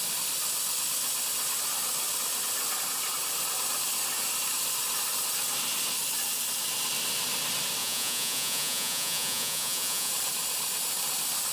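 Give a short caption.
MM2012A double belt sanding machine running, its abrasive belts sanding a round wooden rod carried through by a rubber feed wheel. It makes a steady, even noise, brightest in the high range, that holds at one level throughout.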